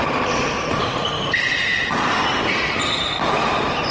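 Badminton rally: rackets striking the shuttlecock with about four sharp hits spaced roughly a second apart, echoing in a large hall, with shoes squeaking on the court mat between the hits.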